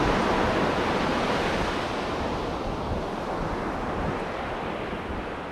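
Surf washing up a sandy beach: a steady rush of small breaking waves that slowly fades out.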